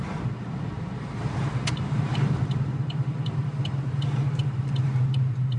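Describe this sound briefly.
Car interior road and engine noise picked up by a dashcam: a steady low rumble.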